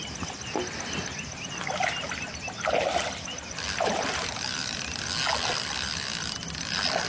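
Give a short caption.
Hooked grass carp splashing and swirling at the water's surface as it fights on the line.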